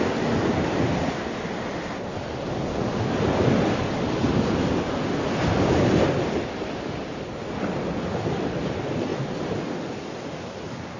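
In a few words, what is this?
lake waves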